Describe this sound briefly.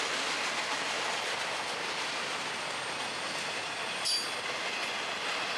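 Freight train's double-stack container cars and flatcars rolling past: a steady rush of steel wheels on rail.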